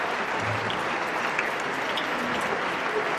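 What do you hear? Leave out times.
Large concert-hall audience applauding: a dense, steady wash of many hands clapping that holds even throughout.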